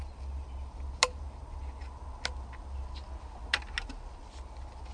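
A few sharp metallic clicks from pliers and a hose clamp, as a coolant hose is worked loose in a VW Golf Mk4 engine bay, over a low steady rumble. There are single clicks about a second and two and a half seconds in, and a quick pair near four seconds.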